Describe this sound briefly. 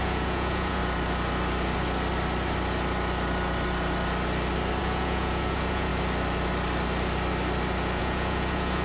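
Toro Z-Master 4000 zero-turn mower engine running steadily while the mower stands parked, with no change in pitch or level.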